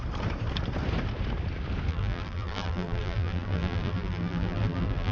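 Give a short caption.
CFMOTO 520S ATV engine running under way, with heavy wind buffeting on the microphone.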